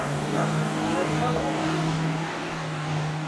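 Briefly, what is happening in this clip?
A vehicle driving past on the street.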